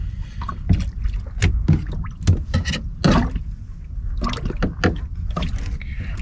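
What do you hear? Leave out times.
A knife cutting mackerel into bait on a plastic bait board: irregular knocks and taps.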